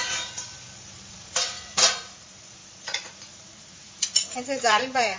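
Prawns sizzling as they fry in a pan, stirred with a metal spoon that clinks and scrapes against the pan several times, the first clink ringing as the sound starts.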